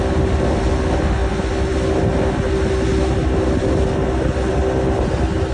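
Mercury 60 outboard motor running steadily at speed under the load of towing a banana boat, a continuous engine hum mixed with the rush of wind and the boat's wake.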